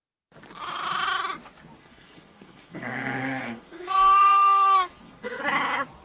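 Sheep bleating: four calls in a row, the third the loudest and most clearly pitched.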